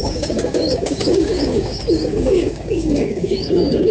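Domestic pigeons cooing: a steady run of short, low coos repeating about two to three times a second.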